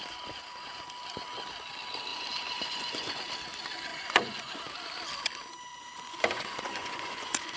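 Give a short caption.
The electric motor and geartrain of an Axial Wraith/Honcho-based RC crawler whining steadily as the truck crawls over rough trail.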